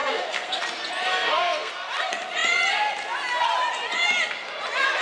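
Live basketball game sound on an indoor hardwood court: sneakers squeaking in many short rising-and-falling chirps, a basketball bouncing now and then, and voices in the arena.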